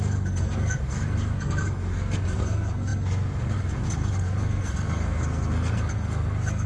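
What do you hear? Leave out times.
Side-by-side UTV's engine running steadily as it drives along a rough trail, with frequent short knocks and rattles from the machine jolting over the ground.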